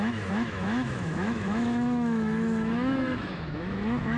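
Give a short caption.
Ski-Doo race snowmobile's two-stroke engine under way, revving up and down again and again as the throttle is worked.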